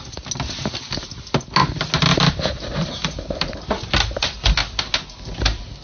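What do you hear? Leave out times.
Irregular clicks, taps and knocks of things being handled in a small space.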